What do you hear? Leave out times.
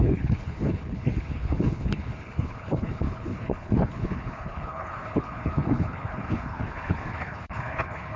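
Wind rumbling on a phone microphone, mixed with handling and walking noise over crop stubble.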